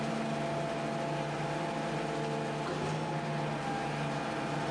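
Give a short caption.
SANY SY37 RZ5 truck-mounted concrete pump running under load.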